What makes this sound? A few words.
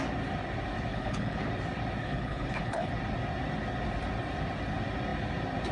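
hand tool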